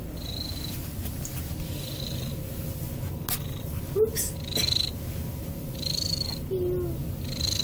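Domestic cat purring steadily while being stroked, with a single sharp click about three and a half seconds in, the loudest sound.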